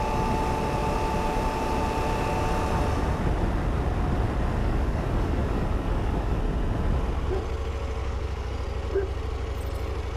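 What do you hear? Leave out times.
KTM 890 adventure motorcycle running steadily at road speed, engine drone mixed with wind noise.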